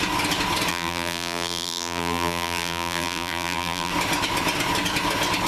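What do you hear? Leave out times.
A freshly built 350 (5.7 L) small-block V8 in a 1988 Chevy K5 Blazer runs steadily at idle on its first run.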